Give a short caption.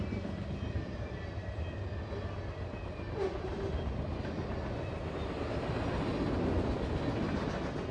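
Freight cars of a long mixed freight train (tank cars, covered hoppers, boxcars, centerbeam flatcars) rolling past at speed: a steady rumble of steel wheels on rail, with occasional sharp clicks as wheels pass over the rail joints.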